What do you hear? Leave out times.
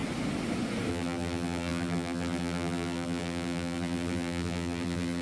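Water sheeting down the mosaic-tiled walls of a fountain and splashing into its pool: a steady rushing noise.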